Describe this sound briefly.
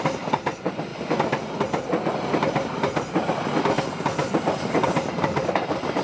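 Passenger train's locomotive horn gives a short blast.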